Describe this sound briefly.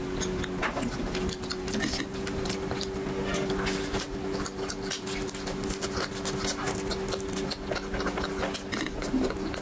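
Close-up eating sounds: milk from rasmalai sipped off a steel spoon, with wet mouth clicks, smacks and chewing following one another quickly. A steady low hum of a few fixed tones runs underneath.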